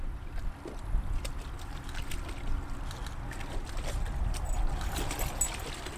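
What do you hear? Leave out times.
Two soft-coated wheaten terriers wading and splashing in a shallow plastic kiddie pool: water sloshing and trickling.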